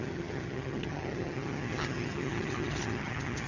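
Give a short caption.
Hyundai 5-ton truck's diesel engine idling steadily, with a low even hum.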